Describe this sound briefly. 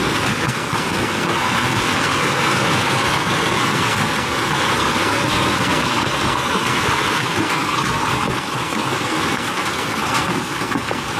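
Hailstorm: heavy rain and hail pelting down, a loud, dense hiss thick with small sharp ticks of hailstones striking.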